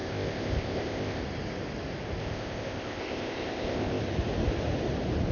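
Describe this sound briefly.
Ocean surf breaking and washing over coastal rocks, with wind buffeting the microphone.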